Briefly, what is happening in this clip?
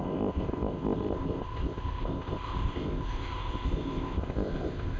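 New York subway R188 train cars pulling in alongside the platform: a steady rumble and clatter of steel wheels on the rails.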